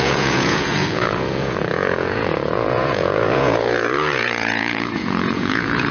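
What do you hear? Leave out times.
Several motocross bikes racing: engines revving hard, pitch repeatedly rising and falling with the throttle.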